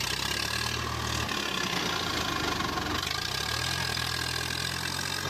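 A diesel tractor engine running steadily, its pitch shifting a little a couple of times.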